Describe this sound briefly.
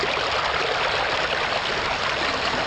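Steady rush of creek water running through a Gold Hog sampling sluice and over its riffles.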